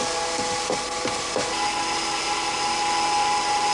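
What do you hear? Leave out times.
A motor running with a steady whine.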